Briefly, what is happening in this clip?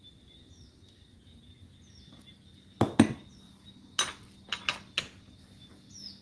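Metal tyre lever clinking and knocking against a motorcycle's cast alloy wheel rim as the tyre bead is pried back over the rim. Scattered sharp metallic clicks.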